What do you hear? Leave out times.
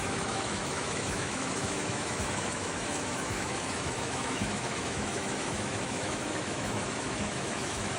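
Flowing river water, a steady rushing noise.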